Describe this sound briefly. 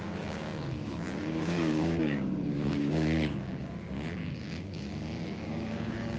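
Several dirt-track racing motorcycle engines revving hard and overlapping, their pitch climbing and dropping again and again.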